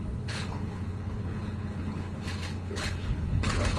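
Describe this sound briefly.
A low steady hum under faint, scattered voices.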